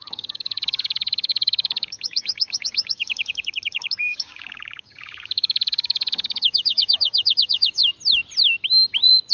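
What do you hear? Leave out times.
A small songbird singing in three bouts of fast, high trills and chirps.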